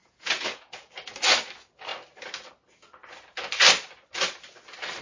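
Paper packing list rustling and crinkling in the hands as it is torn apart in two, in a series of short bursts, the loudest about one and a half seconds in and about three and a half seconds in.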